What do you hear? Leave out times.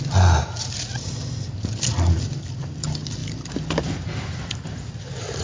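Close-up eating sounds: irregular chewing, lip-smacking and sucking clicks from people eating clams and jackfruit with their fingers.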